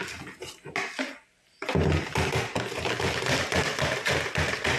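Wire whisk beating cake batter in a plastic mixing bowl: quick, even clicking and tapping of the wires against the bowl, about five strokes a second. A few scattered clicks at first, then a short silent break, then the steady beating from about two seconds in.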